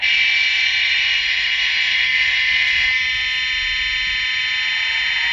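Diesel-locomotive engine sound from a Märklin sound decoder played through a small speaker in an H0 Brawa BR 232 'Ludmilla' model. It switches on abruptly and runs steadily with a thin, buzzing tone and no low end: the small speaker cannot give the dull, deep note of the real Ludmilla.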